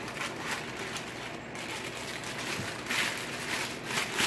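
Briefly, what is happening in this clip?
Dry cake mix pouring from its plastic inner bag into a stainless steel bowl, a soft steady hiss.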